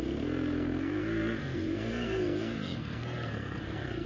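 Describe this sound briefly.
Off-road racing motorcycle engine running hard under constant throttle changes, its revs rising and falling again and again, with scattered knocks and clatter.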